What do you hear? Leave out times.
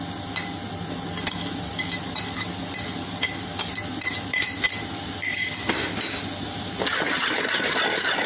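Garlic, onion and mushrooms frying in an aluminium pan over a gas flame: a steady sizzling roar, broken by frequent short clacks and scrapes as a metal ladle stirs and the pan is tossed.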